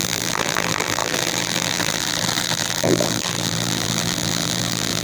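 Onion-tomato masala sizzling steadily in oil in a kadai, with a few clicks of a wooden spoon against the pan about a second in. The masala is fried to the stage where the oil has separated.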